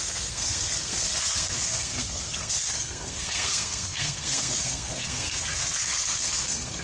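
Rustling and crackling of dry leaf litter as macaques move over it, in irregular swells over a steady high hiss.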